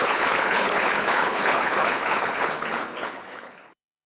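A crowd applauding, a dense patter of many hands clapping, which fades away and stops about four seconds in.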